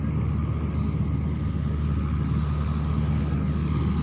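Swaraj 855 FE tractor's three-cylinder diesel engine running steadily at close range as it pulls a grain trolley through paddy stubble.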